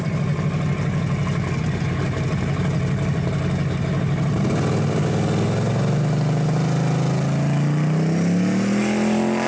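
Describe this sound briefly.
Drag-racing muscle car engines. A steady engine note climbs in pitch as a car accelerates, holds high.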